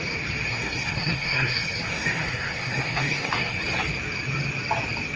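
Night insects, crickets among them, trilling steadily at several high pitches. A brief run of short chirps comes about a second in.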